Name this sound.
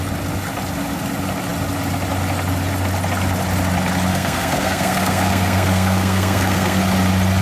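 combine harvester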